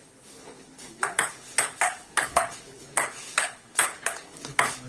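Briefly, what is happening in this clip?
A table tennis rally.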